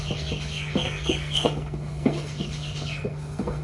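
Feet stepping and landing on a hard floor in the bouncing dance, with irregular knocks, under a run of short, high, falling chirps or squeaks that comes mostly in the first second and a half. A steady low hum sits underneath.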